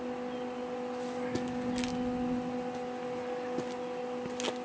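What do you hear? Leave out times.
A steady low hum with a fainter overtone, broken by a few light clicks and taps.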